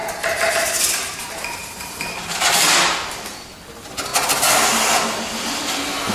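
Saxophone quartet playing extended techniques: breathy, unpitched air noise blown through the saxophones, with clicking and a few faint held notes. The loudest rush of air comes about two and a half seconds in, and another swell follows about a second and a half later.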